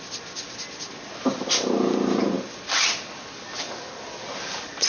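A Siamese cat gives a short, low, rough call lasting about a second, about one and a half seconds in, followed by a brief breathy puff.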